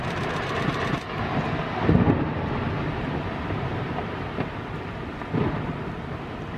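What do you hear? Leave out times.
Iceberg ice cracking and collapsing into the sea: a series of deep booms and crashes.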